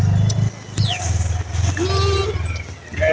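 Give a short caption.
A flock of sheep bleating.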